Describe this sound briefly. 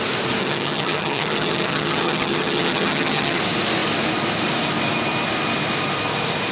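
Claas Lexion 480 combine harvester running under load while cutting sunflowers with its header.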